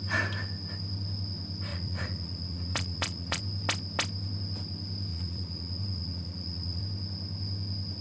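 A hand patting a cat's rump: a quick run of about five light taps, three to four seconds in, with a few fainter ones earlier. Under them a steady low hum and a faint high whine.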